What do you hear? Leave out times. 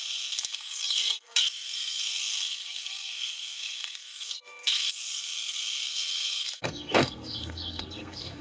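Steel angle being cut with abrasive power tools.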